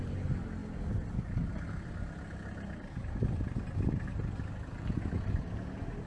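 A car running, heard as a steady low rumble of engine and road noise.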